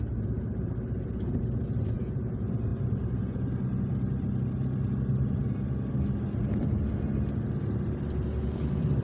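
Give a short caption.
Car engine and tyre noise heard from inside the cabin while driving: a steady engine hum over road rumble, changing pitch a couple of times as the speed changes.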